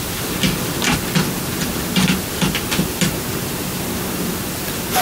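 Scattered light clicks and taps of a cat playing with a hanging feather toy, then, near the end, one short wavering cat chirp, the loudest sound.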